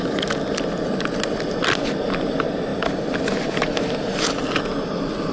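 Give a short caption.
Gas burner of a two-burner camp stove lit under a kettle, running with a steady low rush.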